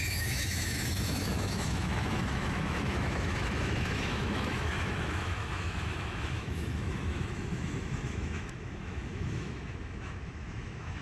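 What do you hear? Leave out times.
Freight train of trash-loaded gondola cars rolling past and moving away: a steady rumble of wheels on rail.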